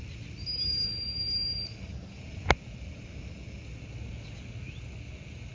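Open-air field ambience: a steady low rumble with a couple of faint short bird chirps, a steady high thin tone lasting about a second from about half a second in, and one sharp click about two and a half seconds in.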